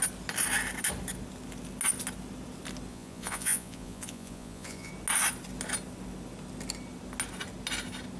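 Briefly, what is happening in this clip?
A tiny spatula scraping and tapping against a miniature wok while scooping out popped popcorn, with light clinks from a small steel bowl.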